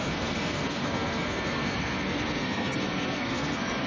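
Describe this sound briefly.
Automatic tunnel car wash running: machinery humming steadily under a loud hiss of water spray.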